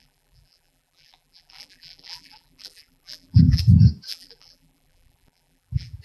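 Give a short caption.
Handling noise from an earphone microphone being adjusted at the ear: a run of small clicks and rubs.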